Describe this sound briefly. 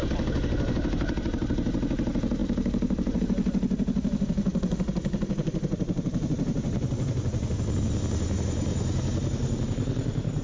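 Nine BAe Hawk T1A jets flying past in formation: loud jet noise whose pitch sweeps down and back up as they pass overhead.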